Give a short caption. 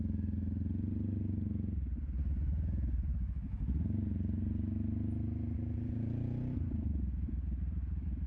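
Honda CB500X parallel-twin engine heard close to its LeoVince LV10 slip-on exhaust, running at low revs as the bike rides slowly.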